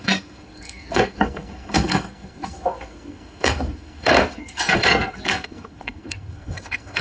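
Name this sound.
pouring water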